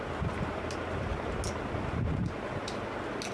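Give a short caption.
Scattered small clicks and a few soft bumps of hands handling a micro quadcopter's plastic frame and board while fitting shrink tubing over its flight controller, over a steady fan-like background hiss.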